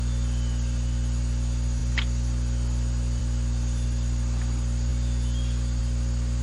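Steady low electrical hum on the recording line, with one short faint click about two seconds in.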